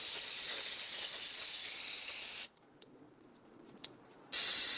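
Aerosol carburetor cleaner spraying over a small-engine carburetor to wash off dirt. There are two bursts of hiss: a long one of nearly three seconds, a pause with a few light clicks, then a second burst about a second long near the end.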